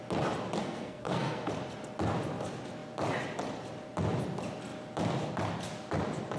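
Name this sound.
footsteps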